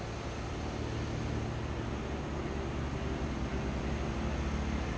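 Low, steady rumble of a car creeping forward at low speed, with a faint engine-like hum, growing gradually louder.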